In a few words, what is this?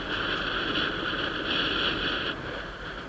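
e-scooter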